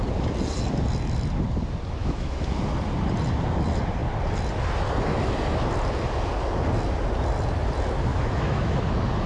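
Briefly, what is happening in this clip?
Wind buffeting the microphone in a steady low rumble, with surf washing up the beach behind it.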